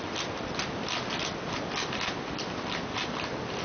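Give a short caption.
Plastic layers of a Cube4You 3x3x7 cuboid puzzle clicking as they are turned by hand: irregular runs of quick turns with short pauses between.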